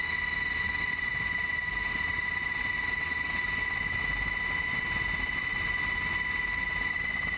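Helicopter in flight heard from inside its cabin with the side door open: steady engine and rotor noise under a high, steady whine.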